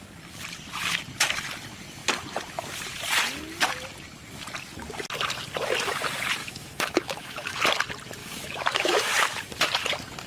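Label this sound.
water splashing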